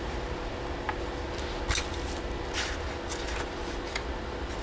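Light taps and rustles of trading cards and their packaging being handled on a table, the sharpest tap about two seconds in and a short rustle just after, over a steady low hum.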